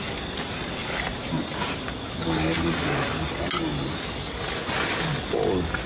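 Low, short voice-like calls, one run of them a little before the middle and another near the end, with a single sharp click a little past halfway.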